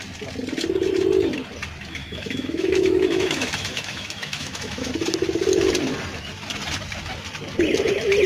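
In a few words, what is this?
pigeon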